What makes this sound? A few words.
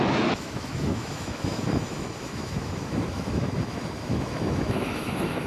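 jet engine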